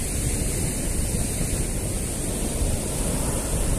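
Ocean surf breaking and washing up a sandy beach, a steady rushing, with wind buffeting the microphone.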